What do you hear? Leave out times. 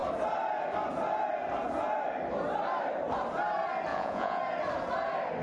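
A large crowd of men chanting a marsiya together, many voices overlapping continuously, with the slaps of matam (hands beaten on chests) mixed in.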